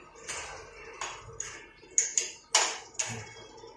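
Sharp clicks and taps of small metal parts, about six spread over a few seconds, as the brake pads and retaining pin are fitted back into a Suzuki Raider 150's rear brake caliper by hand.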